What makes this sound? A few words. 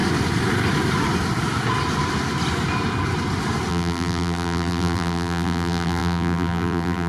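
train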